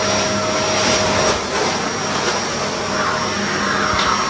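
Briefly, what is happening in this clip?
Dyson ball-type canister vacuum cleaner running steadily on a hard laminate floor, its hiss swelling and easing as the floor head is pushed back and forth.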